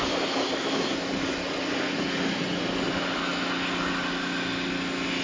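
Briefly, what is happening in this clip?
Powerworks 1700 PSI electric pressure washer running: steady hum of its electric motor pump under the hiss of a high-pressure water spray.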